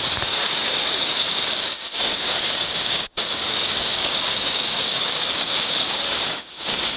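Steady rushing hiss of tropical-storm wind and surf on the shore, with wind buffeting the microphone; it cuts out briefly a few times.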